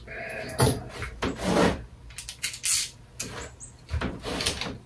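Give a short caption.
Scattered light clicks, knocks and rustles of small metal parts and tools being handled while working on a dirt bike's handlebar lever.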